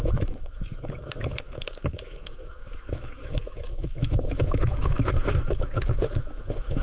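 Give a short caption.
Seawater gurgling and sloshing around the camera while diving, full of small clicks and knocks.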